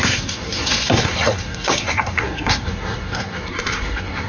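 Water poured from a plastic mug splashing and trickling over a puppy and onto concrete, with a few sharp splashes and knocks in the first half, then quieter dripping.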